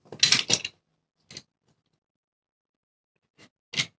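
Dry scraping and crackling of cut linoleum pieces being pried out and handled with a utility knife: a quick cluster of rasps about half a second in, a faint one after a second, and one sharp scrape near the end.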